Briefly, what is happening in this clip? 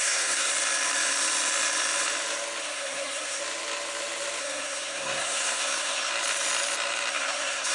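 Small narrow-belt sander running, with a wooden workpiece pressed against the moving abrasive belt.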